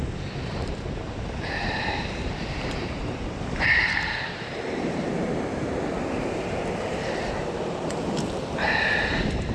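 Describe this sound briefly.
Wind buffeting the microphone over the wash of waves against a rocky shore, a steady rushing noise.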